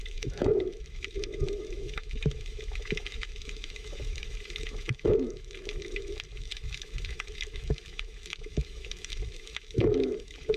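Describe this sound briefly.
Muffled underwater noise picked up by a submerged camera, with gurgling and a few knocks.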